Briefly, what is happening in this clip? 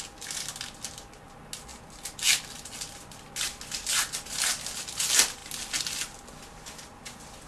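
Trading card packs being torn open and their foil wrappers crinkled.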